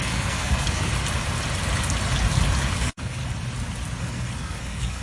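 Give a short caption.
Steady rain falling, with water trickling and pouring.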